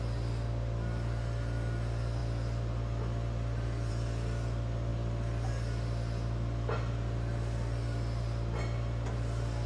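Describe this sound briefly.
Steady low machine hum with several even tones, running at a constant level.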